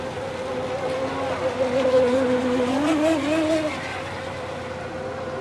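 Electric-powered 1/10-scale RC hydroplanes running on the water: a steady high motor whine, joined about one and a half seconds in by a second, lower whine that rises and wavers for a couple of seconds as another boat passes and turns.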